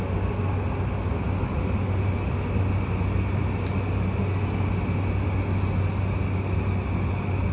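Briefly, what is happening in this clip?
Inside a JR East E235 series electric train: a steady low hum from the car's electrical equipment, with no wheel clatter.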